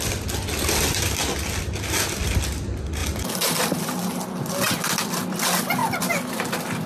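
Clear plastic packaging bag crinkling and rustling as plastic toy bunk-bed pieces are pulled out of it, with sharp crackles and light clacks of the plastic parts coming thick from about three and a half seconds in.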